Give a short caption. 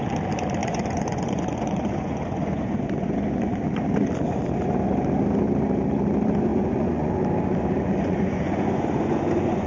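Harley-Davidson touring motorcycle's V-twin engine running steadily as it rides slowly in a group of other motorcycles.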